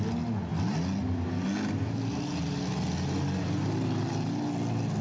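Demolition derby cars' six-cylinder engines revving up and down again and again as they push against each other, several engines running loud at once.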